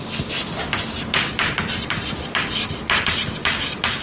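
Chalk writing on a blackboard: about a dozen short, sharp taps and scratches at an irregular pace as letters are written.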